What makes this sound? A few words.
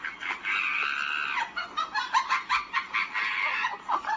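animal calls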